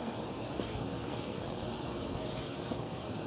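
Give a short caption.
Insects trilling in a steady, unbroken high-pitched drone.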